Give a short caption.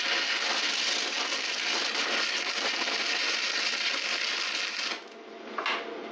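Electric arc welding in repeated tacks: a few brief arc strikes.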